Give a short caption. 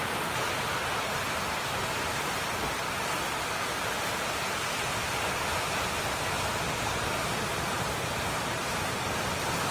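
Ocean surf breaking over a rocky shoreline.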